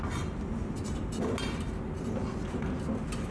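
Aluminium extrusion profiles knocking and clinking as they are handled, a series of light metallic knocks and scrapes, the loudest about one and a half seconds in.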